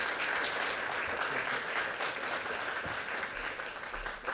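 Audience applauding at the end of a talk: many hands clapping, fading out near the end.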